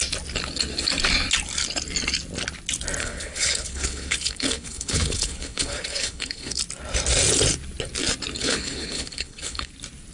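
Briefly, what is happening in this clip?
Close-miked eating of boiled wontons in soup: wet chewing.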